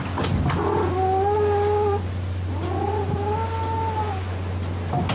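A house cat crying: two long, drawn-out meows, each over a second at a fairly steady pitch, the second gently rising and falling. A few sharp clicks come just before the first cry and again near the end, over a faint steady low hum.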